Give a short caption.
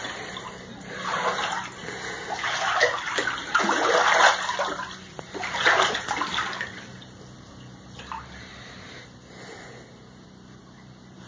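Standing floodwater splashing and sloshing in irregular surges as someone wades through it.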